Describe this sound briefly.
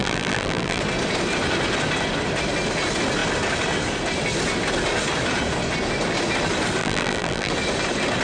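Freight train of coal cars rolling past: a steady rumble and rattle of steel wheels on the rails, with the clickety-clack of the cars' wheels crossing rail joints.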